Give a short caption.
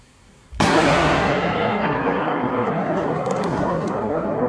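A large firework charge going off.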